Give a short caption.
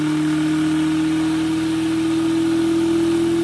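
Adams pulsed electric motor-generator running.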